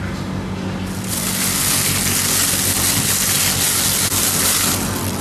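A hand kneading and mixing ground chicken with flour and chopped onion in a ceramic bowl, an uneven rustling, crinkling noise starting about half a second in and fading near the end. A low steady hum runs underneath.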